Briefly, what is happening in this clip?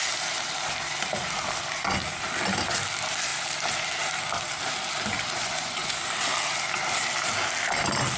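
Minced chicken and chopped onion sizzling in hot olive oil in a stainless steel pot, with a utensil scraping and knocking against the pot now and then as it is stirred.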